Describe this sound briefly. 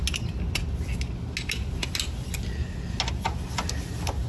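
Socket ratchet clicking in quick runs as a rusty bolt at the rear axle of a 1968 Honda CT90 is turned out.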